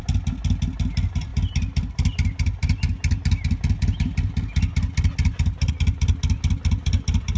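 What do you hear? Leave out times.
Suzuki Boulevard M109R's big 1783 cc V-twin idling with a steady, even low pulse.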